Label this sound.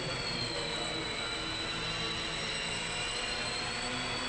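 model airplane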